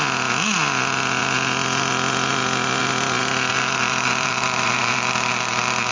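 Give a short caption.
Traxxas TRX 2.5 two-stroke nitro glow engine in an RC truck, running and being blipped many times in quick succession, its pitch rising and falling with each rev.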